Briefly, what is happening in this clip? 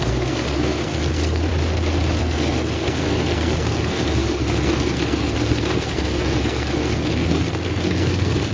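Heavy rain drumming on a moving car, heard from inside the cabin over steady road and engine noise.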